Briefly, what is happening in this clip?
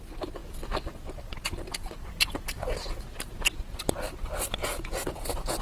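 A person chewing and biting food.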